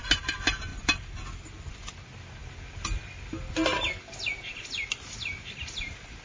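Utensil clinking and knocking against a cooking pot as the fried fish pieces are put in, several sharp clinks in the first second and more about three to four seconds in. From about four seconds in, a bird calls a run of about five quick falling notes.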